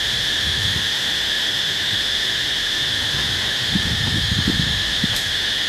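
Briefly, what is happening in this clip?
A steady insect chorus, a shrill drone held on two high pitches without a break.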